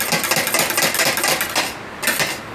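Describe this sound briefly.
Wire balloon whisk clicking against a stainless-steel bowl while mixing vanilla crème anglaise into whipped cream.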